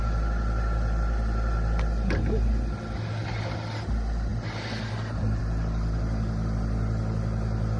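Hankscraft humidifier running: a steady electric motor hum with a hiss of air and mist blowing out of the vent.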